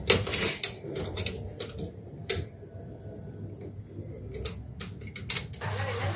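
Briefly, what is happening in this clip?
Irregular metallic clicks and clinks of hand tools on wheel nuts as a road wheel is taken off a minibus.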